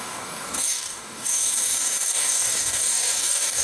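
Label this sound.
wood lathe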